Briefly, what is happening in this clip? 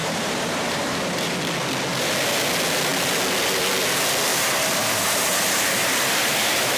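Engines of several small winged dirt-track sprint cars running laps together: a loud, steady engine din in a covered arena.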